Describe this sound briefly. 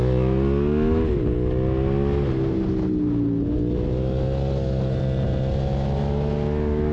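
KTM 990 Super Duke's V-twin engine pulling hard under acceleration, its pitch climbing.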